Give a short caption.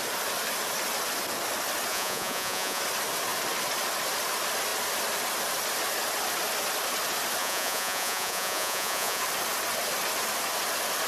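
Combine harvester running at work: a loud, steady, even hiss of machinery with no distinct beats or changes.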